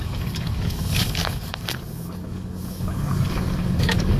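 Steady low rumble of a car's engine and tyres, heard from inside the cabin while driving along a street, with a few light clicks a second or two in and the rumble growing a little louder near the end.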